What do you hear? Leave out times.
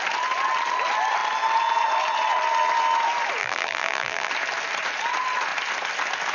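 Studio audience and panel applauding steadily.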